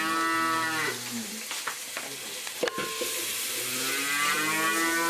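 A cow mooing twice, two long drawn-out calls, with a few sharp clicks between them.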